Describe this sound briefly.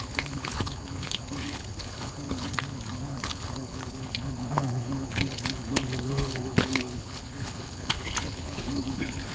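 Wet mud being pressed and patted by hand, with frequent short squelches and pats. Under it a buzzing insect drones close by, wavering in pitch, over a steady high insect chorus.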